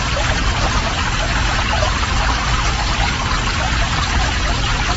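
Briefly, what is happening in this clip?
Fountain's low dome-shaped jet of water splashing steadily into its pool, an even continuous rush with a low steady rumble beneath it.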